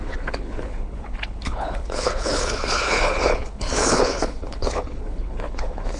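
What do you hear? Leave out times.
Close-miked eating of a whole roast chicken: gloved hands tear the meat apart while the eater chews and smacks her lips, making many small wet clicks.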